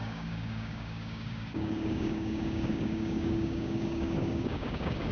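Outboard motor, a 40 hp, running at speed as the boat moves, with wind buffeting the microphone and water rushing past the hull. The engine's steady tone changes suddenly a little over a second in.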